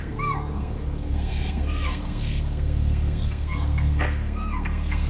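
Short, high yelping animal calls, several times, each rising and falling in pitch: alarm calls raised at a prowling leopard. Sharp clicks come between the calls, over a low steady drone.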